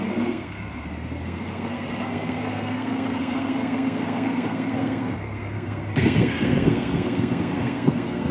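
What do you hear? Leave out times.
Terex 860 backhoe loader's diesel engine running, its revs rising and falling several times as it works.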